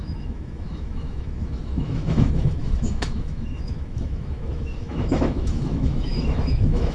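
Class 377 Electrostar electric train running on the rails, heard from inside the carriage: a steady low rumble with scattered clicks and knocks as the wheels cross rail joints and points, loudest about two seconds in.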